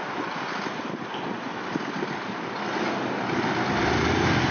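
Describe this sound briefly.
Caterpillar 140G motor grader's diesel engine working under load, its loudness swelling and sagging, as the grader's wheels spin in soft sand and it cannot move.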